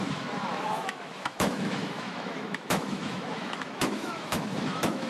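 Aerial fireworks shells bursting in a string of sharp bangs, about one a second, with continuous noise between them.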